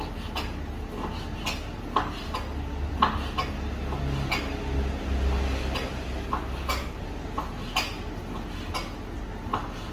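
A kitchen knife clicking against the cutting surface as a vegetable is sliced by hand: irregular sharp clicks, about one or two a second. A low rumble swells in the background in the middle.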